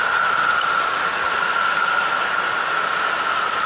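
H0-scale model train running along the track: a steady hiss of wheels rolling on the rails with a constant high whine from the locomotive's motor and gearing, and a few faint clicks near the end as it rolls over points.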